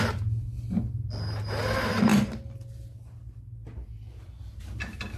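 Cordless impact gun winding in the grub screw that holds a brake drum: a couple of short blips, then it runs for about a second with a high whine and ends in a sharp knock as the screw seats. A few light handling clicks follow near the end.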